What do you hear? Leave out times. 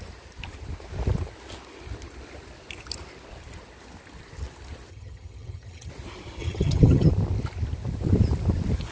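Wind buffeting the microphone.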